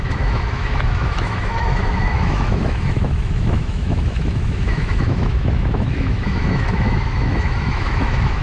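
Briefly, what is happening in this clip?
Mountain bike riding noise: heavy wind buffeting on the microphone and tyre rumble.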